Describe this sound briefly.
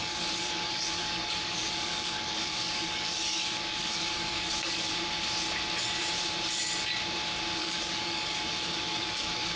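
Steady hiss with a constant electrical hum and whine from a sewer inspection camera rig.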